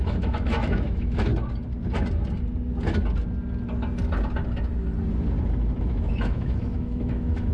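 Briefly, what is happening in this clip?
Diesel engine of digging machinery running steadily, its note shifting with the load. Frequent sharp clanks and rattles of metal and stone run through it as drainage stone is moved and packed.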